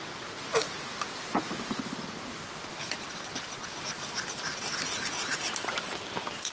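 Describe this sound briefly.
A metal spoon clinking against a small ceramic bowl while flour and oil are mixed into a roux.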